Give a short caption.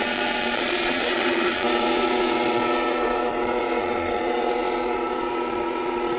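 Old six-band portable radio giving out a steady buzzing hum over hiss and static.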